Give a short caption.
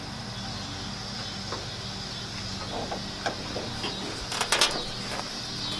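A vehicle engine idling steadily, with a few knocks and rattles of the rusty steel pickup bed being handled.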